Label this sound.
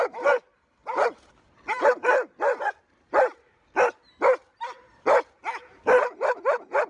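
dog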